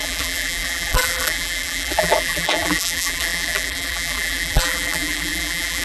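TIG welding a small stainless-steel screw model: about six short, sharp cracks as the arc is struck for tack welds, the loudest about two and a half seconds in, over a steady high-pitched hum.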